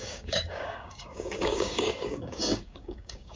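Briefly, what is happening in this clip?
Metal forks and spoons clinking and scraping against ceramic plates and bowls while eating.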